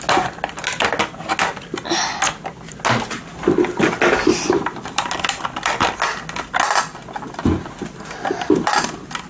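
Irregular clicks, taps and knocks of a plastic toy kitchen playset being handled as its packaging tie-downs are removed.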